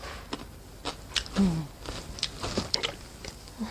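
A person chewing a slice of pickled ginger: scattered mouth clicks and smacks, with a short hummed "mm" about one and a half seconds in.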